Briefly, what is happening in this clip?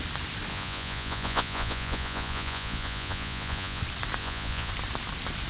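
Steady heavy rain, with a dense patter of drops landing close by and gusts of wind buffeting the microphone.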